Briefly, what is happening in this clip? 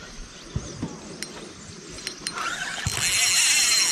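Spinning reel cranked to retrieve a lure. A few scattered clicks come first.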